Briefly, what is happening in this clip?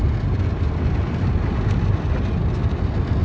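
Steady low roar inside the cabin of a VW T6 bus with the 2.0 TDI 204 hp twin-turbo diesel, running flat out in sixth gear at close to 200 km/h: engine drone mixed with wind and tyre noise.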